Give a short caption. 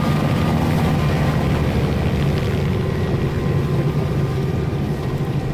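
John Deere tractor pulling a hay merger through windrowed alfalfa.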